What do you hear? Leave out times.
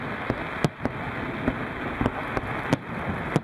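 Fireworks display.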